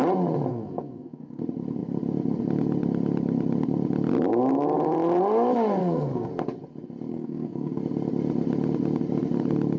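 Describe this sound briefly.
Yamaha XJR1300's inline-four engine breathing through a Lextek MP4 aftermarket silencer, idling with throttle blips.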